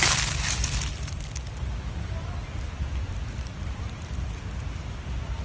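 Brief crunching rustle of dry leaves and twigs, fading within about a second and a half, then a low steady rumble of wind on the microphone.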